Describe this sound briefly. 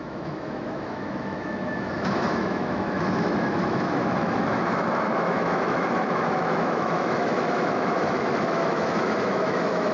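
Madrid Metro Serie 5000 underground train running into the station and braking to a stop, growing louder as it arrives, with a whine that falls in pitch as it slows.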